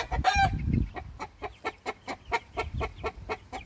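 Chickens clucking: a rapid, even run of short clucks, about five a second, with two louder, longer calls right at the start.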